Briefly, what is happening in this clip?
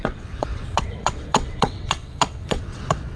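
Carving axe chopping into a cherry spoon blank against a wooden chopping block.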